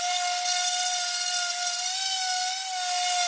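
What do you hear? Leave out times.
Blue painter's tape being peeled and pulled off a glued plywood box, a scattered rustling and tearing.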